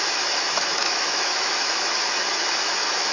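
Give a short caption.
Steady, even rushing noise inside a moving car, with no distinct engine tone or separate events.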